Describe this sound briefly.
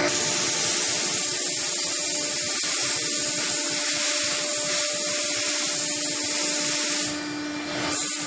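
Holztek R1325-3BF three-spindle CNC nesting router running, with a steady spindle whine and the rush of its dust extraction as it machines a wood panel.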